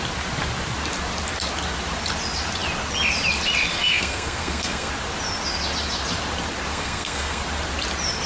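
Small birds chirping in short runs of high notes that step downward, heard three times, over a steady low hum. A few soft clicks come from eating with the hands off steel plates.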